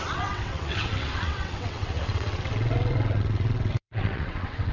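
Street-market ambience: scattered voices and chatter of vendors and shoppers over a steady low rumble of motorbike traffic. The sound cuts out for a split second a little before the end.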